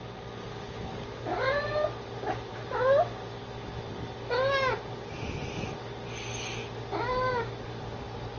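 Domestic cat giving a string of short, mumbled meows, about five, each one rising and then falling in pitch, with gaps of a second or two between them.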